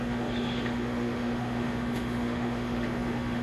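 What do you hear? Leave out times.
Steady mechanical hum from a running motor, holding one constant pitch with a low rumble beneath, and a few faint ticks over it.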